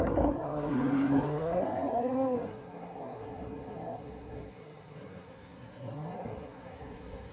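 Car engine revving: held high at first, revving up again and dropping back to a steady idle about two seconds in, then one more short blip near the end.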